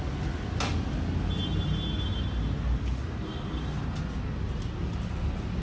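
Steady low background rumble, with one sharp click about a second in and faint high tones now and then.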